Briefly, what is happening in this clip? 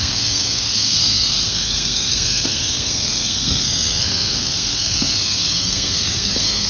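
Self-serve car wash spray wand hissing steadily as it sprays pre-soak onto a car's glass and paintwork.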